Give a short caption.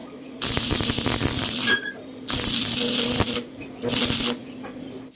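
Stick welding with a coated electrode.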